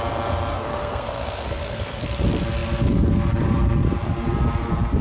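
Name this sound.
aircraft engine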